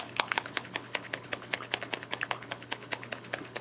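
A marble rattling inside a small bottle of graphite-and-ink mix as it is shaken: a quick, irregular run of sharp clicks, several a second. The marble is the agitator that stirs the graphite powder into the ink.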